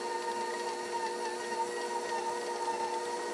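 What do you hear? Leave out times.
KitchenAid stand mixer running steadily with its beater attachment, a steady motor whine of several held tones, as it mixes a thick sausage-meat filling.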